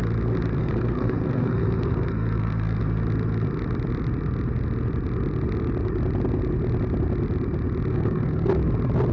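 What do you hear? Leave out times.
Vehicle engine running loud and steady under way.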